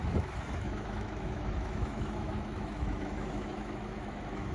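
Mercedes-Benz Actros 2551 tractor unit's straight-six diesel running steadily at low revs as the truck crawls along, with a brief thump about half a second in.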